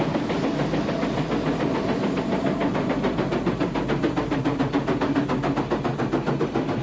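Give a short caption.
Steam traction engines working, their exhaust beating in a fast, even rhythm with a steady hiss of steam.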